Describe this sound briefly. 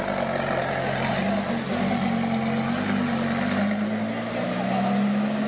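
Lamborghini Gallardo V10 running at idle, its pitch rising and falling in short blips.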